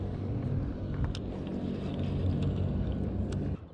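Motorboat engine running nearby, a steady low hum with a few sharp handling clicks over it; it cuts off suddenly near the end.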